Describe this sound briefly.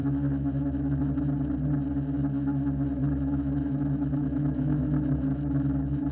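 Tarot 680 Pro hexacopter's six electric motors and propellers running steadily in flight, a loud even hum with a few held pitches, heard from a camera mounted on the airframe.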